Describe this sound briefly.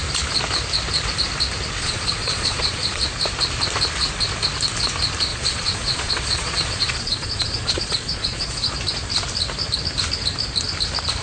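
Insect chirping in a steady trill of rapid, even pulses.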